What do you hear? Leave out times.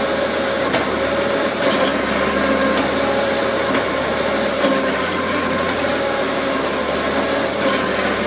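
Homemade PTO-driven log splitter running off a Massey-Harris Model 30 tractor. The geared-up single-stage hydraulic pump and tractor engine run steadily with a steady whine.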